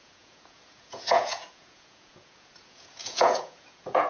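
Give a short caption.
A large kitchen knife cutting raw broccoli into florets on a wooden cutting board.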